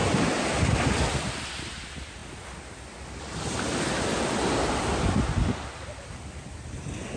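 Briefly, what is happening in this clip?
Small waves breaking and washing up a pebble beach.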